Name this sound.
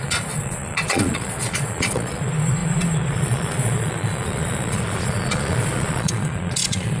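hand tool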